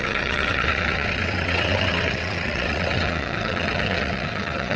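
Engines of earthmoving machinery running steadily: a low, even hum.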